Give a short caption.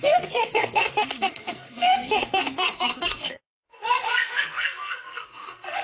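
Babies laughing hard in repeated bursts of belly laughter.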